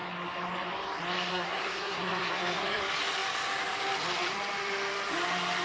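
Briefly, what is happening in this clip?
Radio-controlled speedboat's motor whining at speed, its pitch stepping up and down with the throttle, over the hiss of water spray from the hull.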